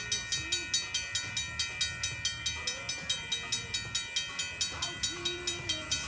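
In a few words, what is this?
train and crossing bell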